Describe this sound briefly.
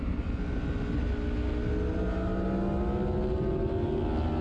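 Aprilia Tuono V4 Factory's V4 engine at racing speed on a circuit, revs climbing hard through the gears and dropping away under braking and downshifts, over a dense rush of noise.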